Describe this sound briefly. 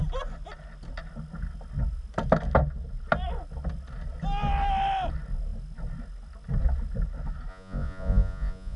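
Wind rumbling and buffeting on the microphone aboard a small boat at sea, low and uneven throughout.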